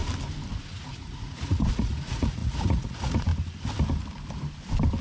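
Irregular knocks and rustling of stiff dry leaves as a greater coucal pushes into a bulbul nest and seizes a nestling, over a low rumble. The knocks come in quick clusters from about one and a half seconds in.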